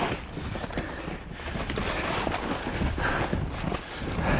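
Skis swishing and crunching over snow in uneven strides, with wind buffeting the microphone.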